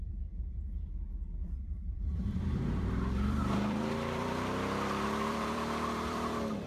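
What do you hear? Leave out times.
Car engine and road noise heard from inside the cabin while driving: a steady low drone.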